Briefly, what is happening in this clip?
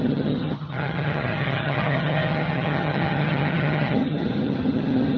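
A speeding car's engine running hard with a train's rumble.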